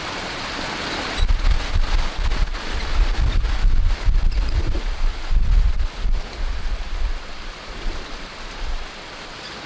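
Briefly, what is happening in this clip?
Wind on the microphone outdoors: a steady rushing hiss.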